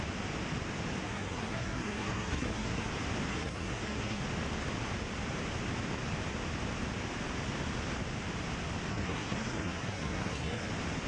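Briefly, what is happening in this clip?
Loud, steady rushing noise of wind on the microphone of a camera in flight, with no changes.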